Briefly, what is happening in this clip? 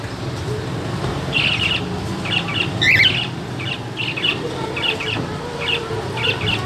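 Cockatiels chirping in quick clusters.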